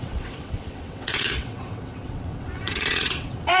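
Toco toucan making two short rattles of rapid clicks, about a second and about three seconds in.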